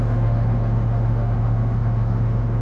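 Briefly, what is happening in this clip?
John Deere 8320R tractor's diesel engine idling steadily, a low even hum.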